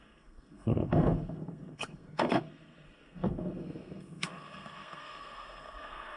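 A butane jet lighter being handled with a few knocks and clicks, then a sharp click about four and a half seconds in as it lights, followed by the steady hiss of its torch flame.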